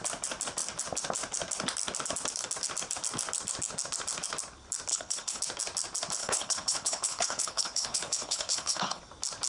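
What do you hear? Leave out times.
Ratchet wrench clicking in a fast, even run as it tightens the bolts holding a front splitter to the bumper, stopping briefly a few times.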